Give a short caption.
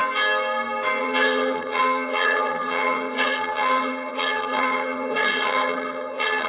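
Full peal of two late-17th-century bronze church bells, swung automatically in a timber roof truss and recorded close up. Their strokes come steadily one after another, each new stroke ringing over the hum of the last.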